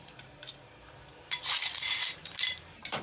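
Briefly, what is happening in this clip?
Clam shells clinking and clattering against a stainless steel pot as they are dropped in. Further bursts of metal-and-shell clinking follow as a metal slotted spoon stirs and scoops the cooked clams out of the pot.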